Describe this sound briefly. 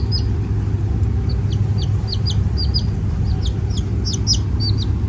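Silkie chick peeping.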